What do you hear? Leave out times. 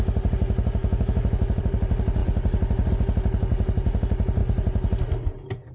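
Honda CRF250 Rally's single-cylinder four-stroke engine idling with an even, rapid pulse.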